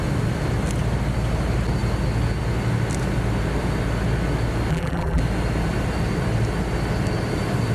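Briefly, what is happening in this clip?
Loaded grain train passing.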